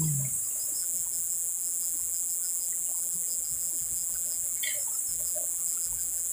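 Steady high-pitched chorus of forest insects, crickets or cicadas, with a quicker repeating chirp running beneath it. A brief low thump sounds just after the start.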